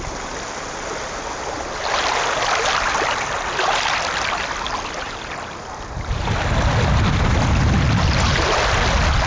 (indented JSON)
{
  "title": "Latvia, Jurmala, autumnal beach",
  "date": "2010-09-12 15:40:00",
  "description": "just 7 minuts on the Jurmala beach in september",
  "latitude": "56.99",
  "longitude": "23.86",
  "timezone": "Europe/Riga"
}